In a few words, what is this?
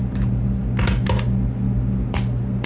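plastic parts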